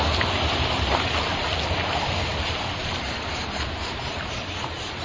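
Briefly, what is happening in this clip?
Steady rush of flowing water in a mountain stream.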